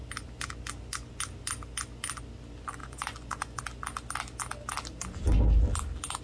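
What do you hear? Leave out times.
Toothpick-tipped gloved fingers tapping on a small shot glass with a handle.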